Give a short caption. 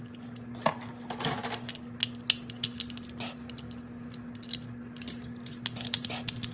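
Screws being taken out of a Big Mouth Billy Bass's plastic gearbox with a small screwdriver: scattered light clicks and scrapes of metal on plastic, under a faint steady hum.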